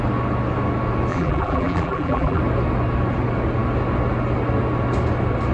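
Ride noise inside the car of a 1987 Toshiba custom CELEBRAM passenger elevator travelling up a floor: a steady low hum with a faint high whine and a few light ticks.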